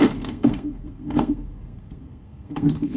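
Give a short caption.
Brunsviga Nova 13Z pinwheel mechanical calculator being operated. Faint clicks come from the setting levers.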